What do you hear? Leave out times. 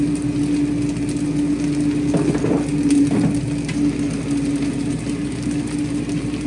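Steady low hum of a kitchen fan running.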